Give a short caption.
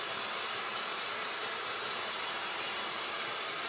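Vacuum cleaner running steadily, its nozzle being drawn over a cat's fur.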